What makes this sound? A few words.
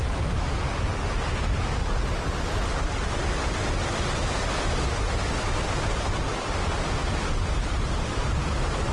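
sea waves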